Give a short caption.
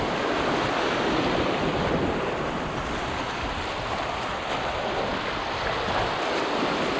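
Steady rush of a small, flood-swollen creek's muddy whitewater pouring over rocks, heard from a paddleboard riding down the rapids, swelling and easing in waves.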